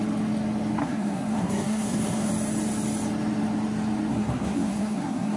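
A steady low mechanical hum, with a brief high hiss about two seconds in that lasts a second and a half.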